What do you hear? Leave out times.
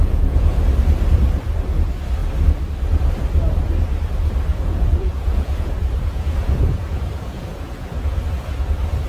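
Wind buffeting the microphone in a low rumble that rises and falls in gusts, over a steady wash of small waves on open water.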